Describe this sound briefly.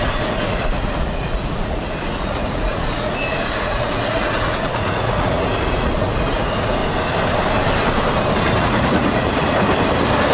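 CSX freight train's cars rolling past steadily, wheels clacking over rail joints, with a steady squeal from the wheels.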